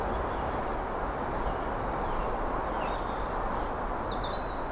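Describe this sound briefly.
Small birds chirping in short, scattered high notes over a steady rushing background noise, with light footsteps on the towpath.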